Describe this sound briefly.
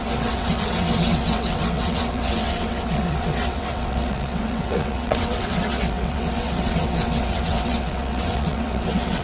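Chalk pastel being drawn onto paper and blended in by hand: soft, continuous rubbing strokes of pastel and fingers over the paper's surface.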